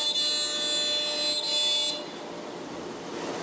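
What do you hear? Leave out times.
CNC router spindle whining at a steady high pitch as it cuts pockets into a sheet of board, with the rush of air through its dust-collection hose.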